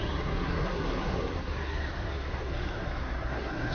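Triumph Street Triple's three-cylinder engine pulling under way, its pitch rising steadily for about the first second and a half, then a steady rumble. A short hiss comes near the end.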